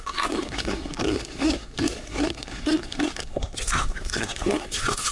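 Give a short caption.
Hard ice being chewed right at a lapel microphone: loud, rapid crunching of the ice breaking between the teeth, with a couple of brief pauses.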